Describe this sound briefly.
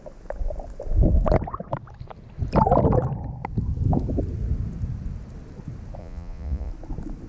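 Snorkeling sounds picked up by a camera held underwater.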